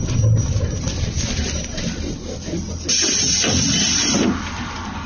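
Low engine and road noise inside a PAZ 32053 bus, cut across about two and a half seconds in by a sudden loud hiss of compressed air released from the bus's air system. The hiss lasts about a second and a half and stops abruptly.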